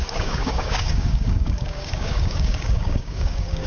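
Wind buffeting the camera microphone in a steady low rumble, with faint splashes of water.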